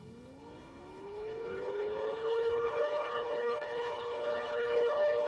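Civil defense warning siren winding up, rising in pitch over about three seconds, then holding a steady wail. A fainter, lower tone joins partway through.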